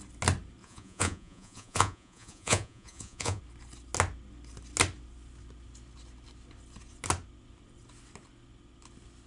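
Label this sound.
card cases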